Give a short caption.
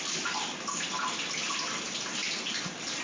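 Kitchen sink tap running while hands are washed under it, the water splashing unevenly.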